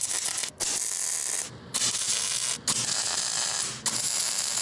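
Stick welding arc crackling and sputtering as tack welds are laid on steel tube railing, in runs of about a second with brief breaks between them.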